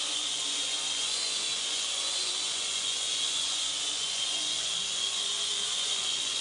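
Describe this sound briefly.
Cheerson CX-33S tricopter hovering: its motors and propellers give a steady high whine over a lower buzz, the pitch wavering slightly as the throttle is corrected.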